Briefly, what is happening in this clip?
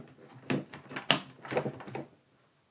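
Handling noises as hands fit a small black part to the foot of an aluminium extrusion frame: irregular rubs, scrapes and clicks.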